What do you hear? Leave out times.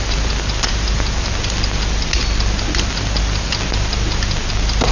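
Scattered clicks and taps of small plastic and metal parts as a toy submachine gun is taken apart by hand to get at its spring.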